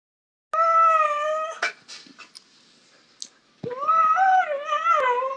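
Siberian husky vocalizing: a steady whining call of about a second, then after a pause a longer wavering howl-like 'talk' that rises and falls in pitch. The dog is begging for more food, as the owner takes it.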